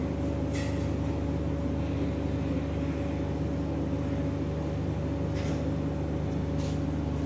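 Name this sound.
machine hum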